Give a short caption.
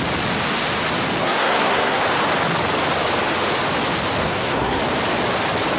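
Freefall wind rushing over the camera's microphone during a skydive, a loud, even roar of air.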